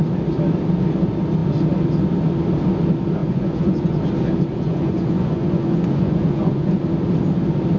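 Airbus A320-214's CFM56-5B engines idling, heard from inside the passenger cabin as a steady low hum with a faint even whine, the aircraft standing before take-off.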